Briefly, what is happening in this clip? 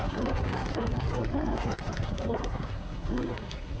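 Mountain bike running fast down a loose, rocky track: wind buffeting the helmet camera's microphone as a steady rumble, with tyres crunching over stones and the bike rattling on constant small knocks.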